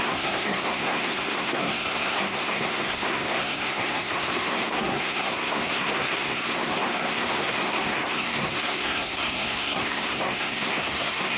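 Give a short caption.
Heavy rain falling steadily, a dense, even hiss of countless drops that keeps up without a break.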